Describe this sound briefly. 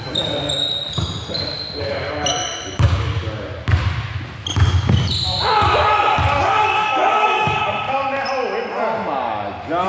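A basketball bouncing during a half-court street basketball game, with repeated sharp knocks throughout and players shouting.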